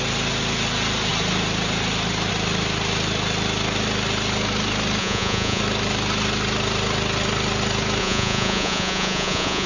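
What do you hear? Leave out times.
Woodland Mills HM126 bandsaw mill's gas engine running steadily as the blade cuts through an ash log.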